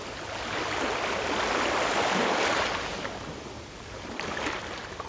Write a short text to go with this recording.
The sound of the sea in the morning recorded next day with Zoom H2n